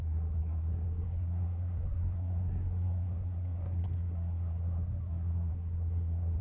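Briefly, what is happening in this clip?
Piper Arrow's piston engine and propeller running steadily at low power, a constant low drone heard from inside the cockpit.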